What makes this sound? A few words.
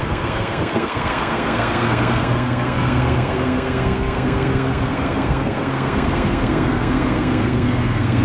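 road traffic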